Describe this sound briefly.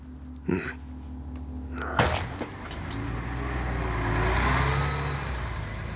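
Road traffic.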